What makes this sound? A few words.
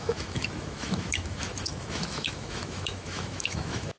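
cat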